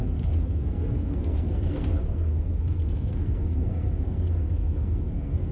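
Cabin noise of an Airbus A320 taxiing: a steady, loud low rumble from the idling engines and the aircraft rolling on the taxiway.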